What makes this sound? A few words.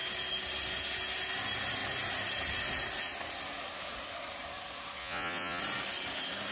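track saw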